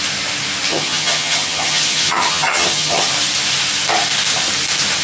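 Chopped capsicum sizzling in oil and butter in a nonstick frying pan, with a wooden spatula scraping and knocking against the pan several times as it is stirred.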